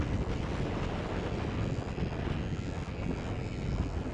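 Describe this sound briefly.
ATV engine running hard under load as the quad climbs a steep, sandy hill.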